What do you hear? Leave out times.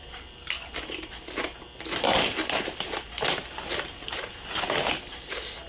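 Mouth chewing a Lay's potato chip: irregular crunches.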